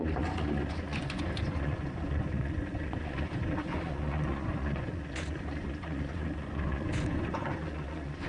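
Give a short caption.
Steady wind and water noise around a small open boat drifting at sea.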